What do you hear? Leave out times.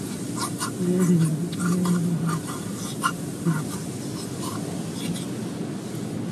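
Automatic tunnel car wash running, heard from inside a waiting car: a steady hiss of spray and machinery with many small ticks and taps scattered throughout.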